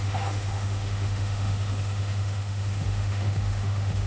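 Ketchup-and-honey sauce sizzling gently in a non-stick pan, with a steady low hum underneath.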